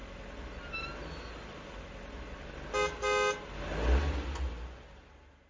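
Car engine running with a low rumble, and a car horn honking twice about two and a half seconds in, a short beep then a longer one. The engine swells again about a second later, then the sound fades out.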